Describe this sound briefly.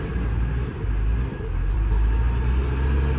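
Diesel engine of a Shuttlewagon railcar mover running as the machine drives along the track toward and past.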